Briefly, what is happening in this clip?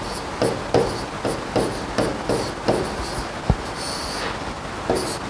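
Chalk writing on a blackboard: a run of short, irregular scratching strokes.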